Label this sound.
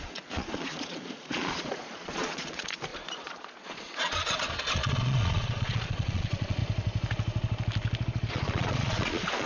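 motorcycle engine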